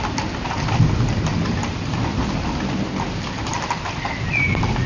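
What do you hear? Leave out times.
Steady rain during a thunderstorm, with low rolling rumbles of thunder.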